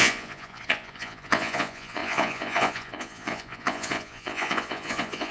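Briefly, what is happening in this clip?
A steel spoon stirs and scrapes a thickening semolina mixture in a stainless steel kadai.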